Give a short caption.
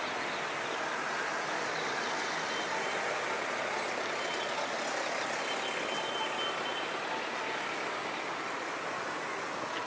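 Steady city street traffic noise: motorbikes and cars running along the road, with a few faint brief high tones.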